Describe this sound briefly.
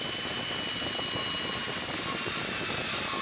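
A restored 1960s Milwaukee 5220 straight grinder with a 1-inch by 6-inch stone runs at full speed and grinds a steel bar, a steady high motor whine under the grinding noise; the stone has been leveled and cuts smoothly.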